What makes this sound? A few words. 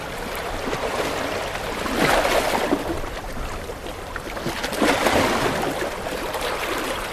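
waves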